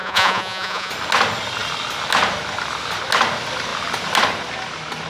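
Automatic wire cutting and bending machine running, with a sharp clack about once a second over a steady mechanical hum, one stroke per turn of its hook-forming cycle.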